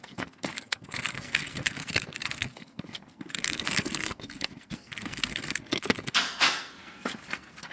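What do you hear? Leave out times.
Screws being undone with a screwdriver inside a PC case, with scattered clicks, taps and small metallic rattles as screws and cables are handled.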